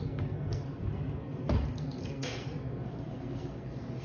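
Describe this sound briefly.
A silicone spatula squelches through a soft, wet paste in a plastic tub, with small clicks.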